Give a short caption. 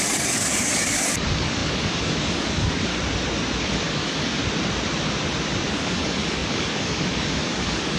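A rocky mountain stream rushing steadily.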